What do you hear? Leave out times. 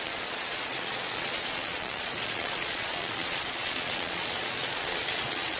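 Heavy rain driven by strong wind.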